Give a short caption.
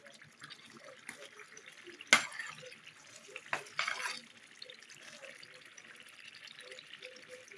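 Tomato fish stew simmering in a stainless steel pot with a steady soft bubbling and sizzling.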